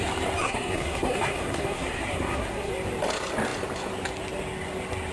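Departing steam locomotive heard as a steady low rumble with a faint hum, with a few sharp clicks over it.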